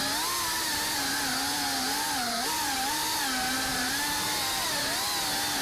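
FPV racing quadcopter's motors and propellers buzzing loudly, the pitch wavering up and down as the throttle changes in flight.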